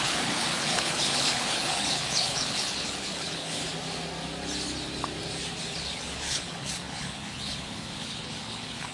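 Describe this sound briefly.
A large flock of small birds chirping and calling together at once, a dense, continuous chorus of overlapping twitters.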